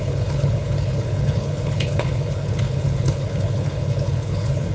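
Meat and mushrooms sizzling steadily in a frying pan over a low steady hum, with faint irregular clicks from a hand-turned pepper mill being ground over the pan.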